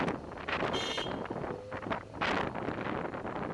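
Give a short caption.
Wind buffeting the microphone in irregular gusts, with a faint background of traffic.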